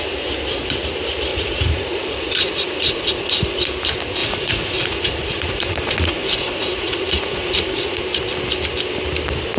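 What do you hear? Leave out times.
Fingers handling the metal frame and plastic linkages of a 1/14-scale RC truck chassis: small clicks, taps and scrapes.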